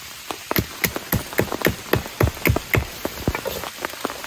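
A large knife blade chopping into a wooden stake, about ten quick sharp knocks over roughly two seconds, starting about half a second in, as a notch is cut into the trap piece. Light rain patters underneath.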